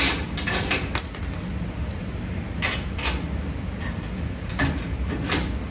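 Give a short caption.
Hardware being fitted by hand: bolts, lock washers and nuts clinking against a metal bumper bracket as they are started.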